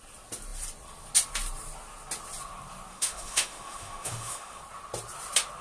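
Footsteps climbing a brick spiral staircase, a string of irregular scuffs and taps at about one or two a second, over a faint steady high hum.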